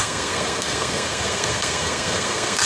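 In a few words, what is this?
chopping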